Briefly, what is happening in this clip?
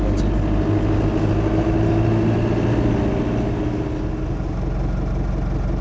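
Engine and road noise heard from inside a moving car on a rough road: a steady low rumble with a constant engine hum.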